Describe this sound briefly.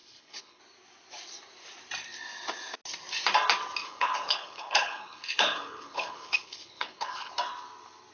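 Metal hand tools and steel pipe clinking and scraping against each other while pipe is set into a cast iron radiator's inlet fitting: irregular sharp clinks and rasping scrapes.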